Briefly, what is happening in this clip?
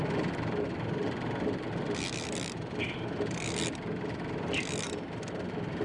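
Boat engine running steadily as a dense, loud drone.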